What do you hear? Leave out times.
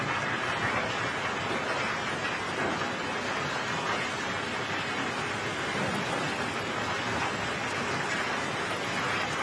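Steady rain hissing on a wet steel barge deck, mixed with a continuous rushing of cobblestones and gravel sliding down the pile.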